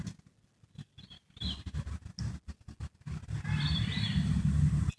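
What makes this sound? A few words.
birds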